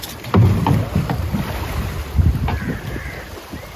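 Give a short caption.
Shallow water splashing and lapping around a wooden dugout canoe, with wind buffeting the microphone. Irregular knocks and thuds come from the canoe and a plastic basket being handled.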